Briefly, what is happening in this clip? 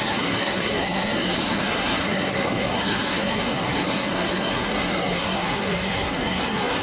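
Metro train heard from inside the car as it moves slowly along the platform.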